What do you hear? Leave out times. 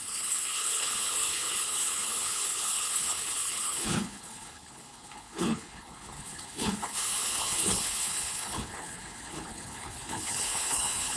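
LMS Black 5 two-cylinder 4-6-0 steam locomotive starting away: a hiss of steam.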